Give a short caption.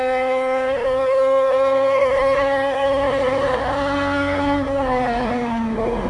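2008 Honda Civic Si race car's four-cylinder engine at racing pace, heard from inside the car. The pitch climbs steadily under full throttle.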